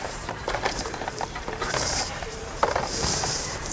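Crinkling and light clicking of a carded action figure's plastic blister and cardboard backing being handled, in several short bursts.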